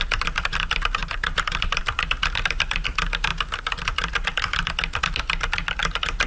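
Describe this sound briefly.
Steady, fast typing on an Archon AK87 hot-swap mechanical keyboard with Everglide Red 67g linear switches, fitted with switch films and unlubricated, under white PBT keycaps.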